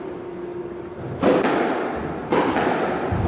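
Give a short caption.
Squash rally.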